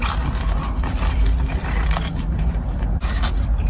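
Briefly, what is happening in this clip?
A person chewing a mouthful of fried chicken sandwich with mouth closed: soft wet mouth sounds and a few faint clicks, over a low steady rumble.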